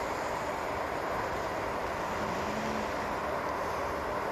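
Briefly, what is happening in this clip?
Steady outdoor background noise, a constant distant hum like far-off traffic, with no distinct events.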